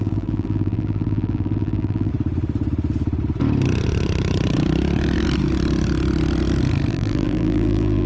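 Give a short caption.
Kawasaki KLX dirt bike's single-cylinder four-stroke engine idling.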